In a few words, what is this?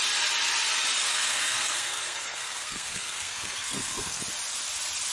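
pouring water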